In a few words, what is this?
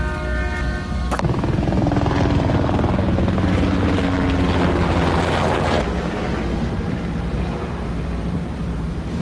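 helicopter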